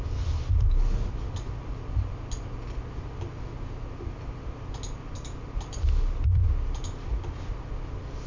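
Scattered computer mouse and keyboard clicks, a few in quick succession about four and a half to five and a half seconds in, with low dull thumps about half a second in and, loudest, about six seconds in.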